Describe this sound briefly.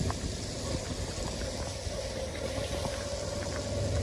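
Riding in a motor rickshaw on a wet road: its small engine running steadily under a low rumble and the hiss of tyres on wet asphalt.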